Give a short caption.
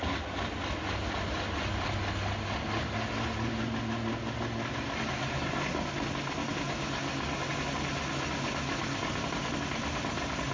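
Two diesel semi-truck tractors held at high revs side by side on a drag strip start line, a loud steady engine drone.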